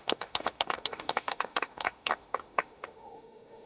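A small group of people clapping by hand, uneven claps for about three seconds that then die away.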